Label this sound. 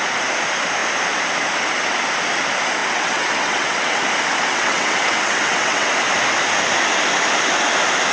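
waterfall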